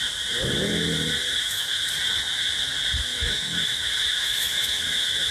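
Steady high chorus of night insects, with a few short low growls over it, the strongest about half a second in.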